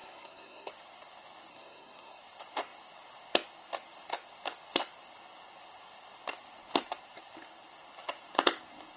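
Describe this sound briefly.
Selga-404 transistor radio hissing on an empty band while its tuning wheel is turned.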